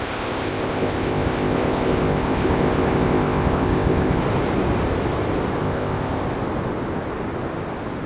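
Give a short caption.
Ocean surf breaking and washing up a sand beach.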